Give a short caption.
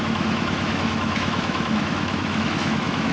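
An engine idling steadily close by, with a fast even pulse.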